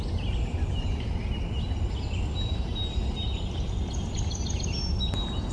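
Several small songbirds chirping and whistling, with short trills and a held high whistle near the middle, over a steady low rumble.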